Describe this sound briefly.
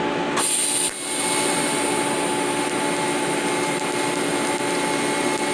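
TIG welding on steel body mounts: the welder's steady hum and whine under the hiss of the arc.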